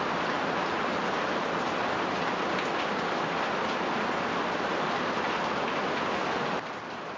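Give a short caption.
Steady rain, an even hiss with no gaps.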